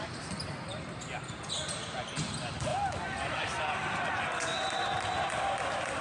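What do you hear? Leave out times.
Indoor volleyball in a large, echoing gym: players and spectators calling and talking, with frequent thuds of balls being hit and bouncing on the floor.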